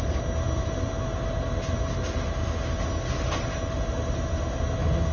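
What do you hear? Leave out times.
Bombardier Traxx BR186 electric locomotive moving slowly while shunting, heard from inside the cab: a steady low rumble of the running gear on the rails with a constant whine over it, and a few sharp clicks.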